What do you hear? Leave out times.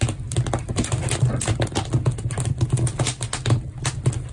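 Wood fire crackling and popping in the firebox of a wood-fired salt-glaze kiln, a dense run of sharp irregular snaps over a steady low hum.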